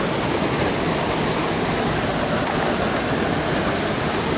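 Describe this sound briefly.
Gürleyik waterfall pouring into its rocky plunge pool: a steady, unbroken rush of falling water.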